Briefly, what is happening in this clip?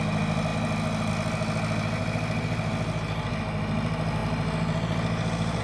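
Caterpillar 980B wheel loader's V8 diesel engine running steadily.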